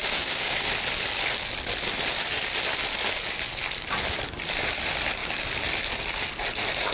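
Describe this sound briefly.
Clear cellophane wrap crinkling steadily as it is gathered up by hand around a dish of cookies, with a few brief pauses.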